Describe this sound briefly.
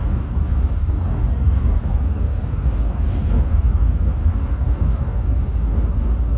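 Caltrain passenger train running along the line: a steady low rumble of wheels and running gear, with a few faint clicks.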